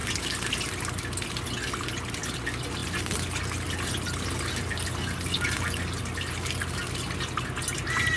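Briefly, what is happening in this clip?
Water from a pump-fed bird bath fountain trickling and dripping steadily into its basin, a constant patter of fine drips over a low steady hum.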